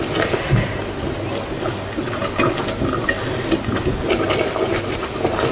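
Thick roux-based white sauce with asparagus broth simmering in a stainless steel pot, with faint, irregular small pops and clicks as a wire whisk stirs it. It is being simmered so the flour cooks out and no longer tastes raw.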